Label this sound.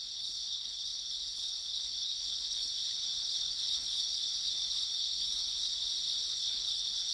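cricket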